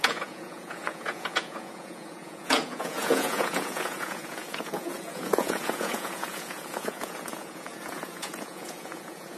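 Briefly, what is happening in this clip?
A dump truck's engine idling while the wooden tailgate boards are knocked and pulled loose, giving a string of sharp wooden knocks and clatter.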